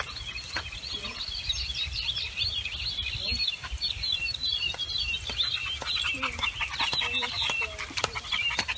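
Birds chattering: many quick, overlapping chirps from small birds, over a low steady rumble.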